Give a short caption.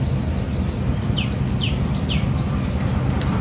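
Small birds chirping in many short, high, falling notes.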